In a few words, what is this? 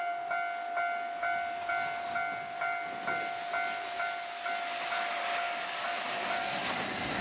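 freight train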